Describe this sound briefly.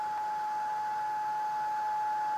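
Shark Vertex Pro cordless stick vacuum running in its automatic (medium) mode: a steady high motor whine over rushing air.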